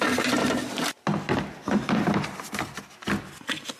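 Close handling noise: rubbing and clattering as a John Deere StarFire 6000 GPS receiver is carried down a tractor's metal steps, with scattered knocks and a couple of sharper ones near the end.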